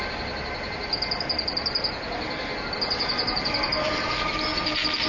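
Insects chirping in repeated high, rapidly pulsing trills, each about a second long, over a steady outdoor background hiss. About four seconds in a faint steady hum of several tones joins, and a short brighter sound comes near the end.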